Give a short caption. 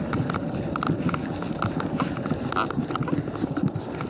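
Dry fallen leaves crunching and rustling under quick movement along a leaf-covered trail, with dense irregular ticks and jolts from the camera mount and wind on the microphone.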